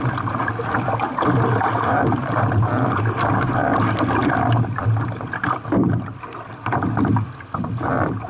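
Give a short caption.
Sea water splashing and rushing around a kayak in surf, with irregular splashes throughout.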